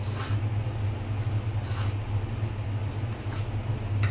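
Hands kneading crumbly flour dough in a steel bowl: a few soft rustling pushes, with light clinks of bangles, over a steady low hum.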